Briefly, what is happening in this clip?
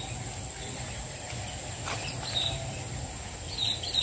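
Rural outdoor ambience.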